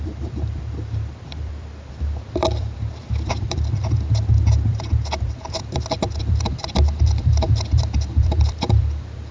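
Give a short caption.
Socket wrench turning jacking screws in the water pump's two threaded holes to press the pump off a BMW M54 engine, with scattered sharp metallic clicks of the tool against the pump and bolts over a low steady rumble of handling noise.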